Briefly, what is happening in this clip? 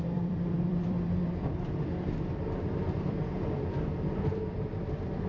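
Inside the cabin of a 1950s Gotha two-axle tram.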